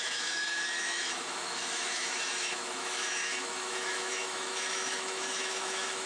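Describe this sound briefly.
Jeweller's rotary tool with a small abrasive wheel running at speed and grinding down the soldered loop of a metal cross to smooth the joint. The motor whines steadily, with a harsh rasp in two long stretches while the wheel bites the metal.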